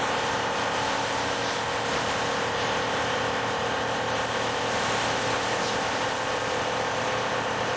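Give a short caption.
Horizontal foam cutting machine running on a belt conveyor while cutting a polyurethane foam block: a steady machine whine over a dense hiss.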